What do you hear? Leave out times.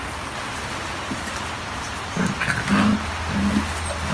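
Young livestock guardian puppies (Anatolian Shepherd–Kangal–Boerboel cross, about five and a half weeks old) vocalizing during rough play.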